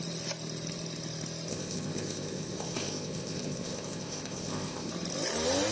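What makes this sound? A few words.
brush cutter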